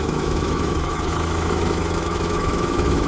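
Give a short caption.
Yamaha DT125 YPVS single-cylinder two-stroke motorcycle engine running under way.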